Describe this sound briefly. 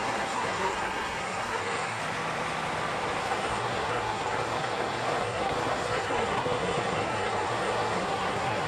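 Case IH Quadtrac 540 tracked tractor's diesel engine running steadily under heavy load while it pulls a seven-shank ripper and a disc harrow through the soil.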